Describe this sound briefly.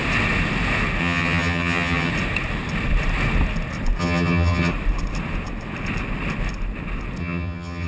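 Wind buffeting the microphone of an action camera carried on horseback, a rushing noise with irregular thuds and knocks from the ride.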